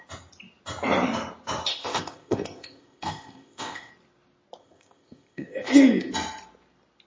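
Metal spoons scraping and clinking against glass bowls in irregular bursts as milk dessert is scooped out.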